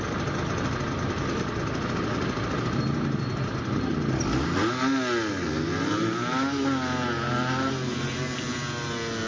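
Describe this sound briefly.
Yamaha DT125X 125cc two-stroke single with an Arrow exhaust, heard from on the bike.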